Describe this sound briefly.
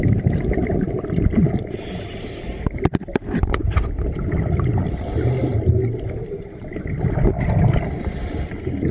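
Scuba diver's regulator breathing underwater.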